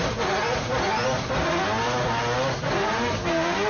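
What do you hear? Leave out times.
Turbocharged four-rotor rotary race car at full throttle, heard from inside the car. The engine pitch climbs and drops again and again as it slams through quick sequential gear shifts.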